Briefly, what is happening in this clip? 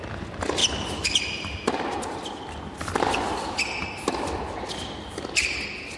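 Tennis rally on an indoor hard court: the ball is struck by rackets and bounces on the court in a run of sharp knocks, with short high squeaks from the players' shoes.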